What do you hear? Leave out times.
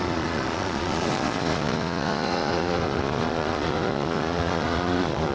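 Sport motorcycle engine at racing speed, heard from on board: the engine note repeatedly climbs in pitch under hard acceleration and drops back at each gear change or on braking for corners, over a steady rush of wind.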